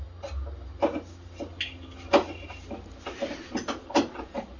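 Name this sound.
wall bracket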